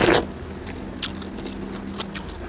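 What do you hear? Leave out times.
Close-up eating sounds: chewing and crunching, with sharp irregular mouth clicks and smacks as food eaten by hand is chewed.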